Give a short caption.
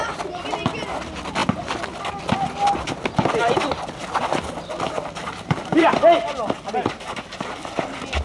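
Basketball players running and dribbling on an outdoor concrete court: irregular ball bounces and footfalls mixed with players' distant calls and chatter.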